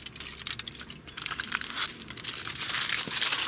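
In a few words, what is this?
aluminium foil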